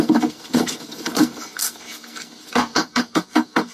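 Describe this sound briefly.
A wooden 2x4 top plate clattering and knocking as it is fitted into the door framing.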